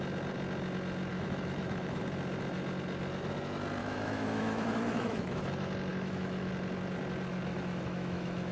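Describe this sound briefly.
Kawasaki Ninja 650R's parallel-twin engine running while riding, with wind noise over the microphone.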